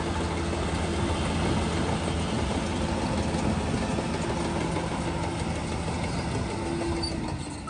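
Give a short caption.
Shantui DH17C3 bulldozer's diesel engine working under changing load.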